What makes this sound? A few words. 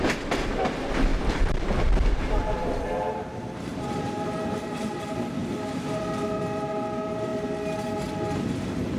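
train whistle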